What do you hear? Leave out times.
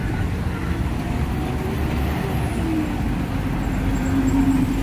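City street traffic: a steady rumble of vehicles.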